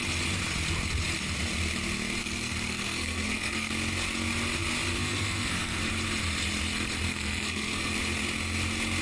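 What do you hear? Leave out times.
Racing kart engine heard onboard at full race pace, its note rising and falling through the corners over a steady rush of wind and engine noise.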